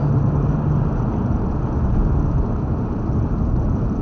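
Steady road and engine noise of a car cruising at highway speed, heard inside the cabin, with a low engine hum that fades about halfway through.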